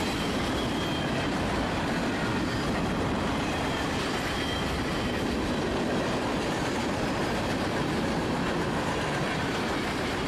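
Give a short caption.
Freight train of boxcars, tank cars and covered hoppers rolling past, its wheels running on the rails with a steady, loud noise.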